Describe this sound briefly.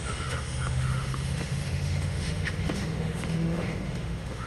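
Tennis balls struck with rackets a few times during a rally, with birds calling repeatedly in the background.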